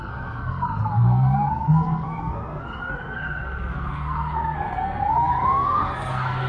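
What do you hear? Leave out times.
Emergency vehicle siren wailing.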